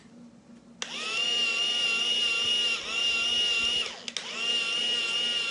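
Toy bubble camera's small electric motor whirring with a steady high whine. It switches on with a click about half a second in, dips briefly twice past the middle with a click, then runs on.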